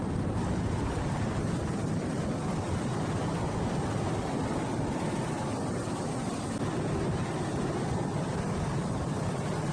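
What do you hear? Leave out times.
Super Puma helicopter's twin turbine engines and main rotor running steadily at a hover, heard from inside the cabin at the open hoist door.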